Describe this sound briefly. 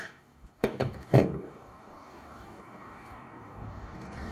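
Wooden baton striking the spine of a handmade 80CrV2-steel bushcraft knife, driving the blade down through a 2x4 standing on a log stump.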